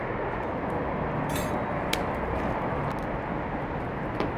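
Wood fire burning in an open stone hearth: a steady rushing noise with a few sharp crackles.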